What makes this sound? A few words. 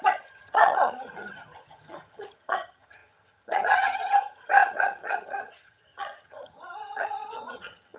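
dog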